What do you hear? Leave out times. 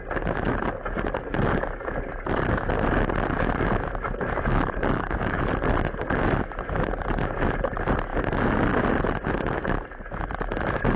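Steady rush of wind and road noise from riding a bicycle, with frequent small knocks and rattles, as heard through an action camera's microphone.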